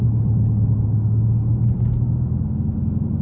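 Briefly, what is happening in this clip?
In-cabin sound of a 2013 Chrysler 300C's 5.7 L Hemi V8 through a straight-piped exhaust (gutted cats, no resonators, no mufflers): a low, steady exhaust note that swells and eases slightly as the car cruises and slows down.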